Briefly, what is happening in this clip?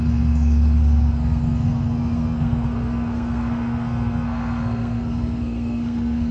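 Evening outdoor ambience: a steady low hum.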